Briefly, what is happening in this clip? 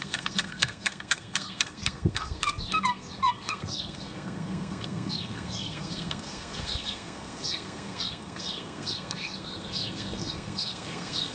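Small garden birds chirping and singing, many short high calls throughout.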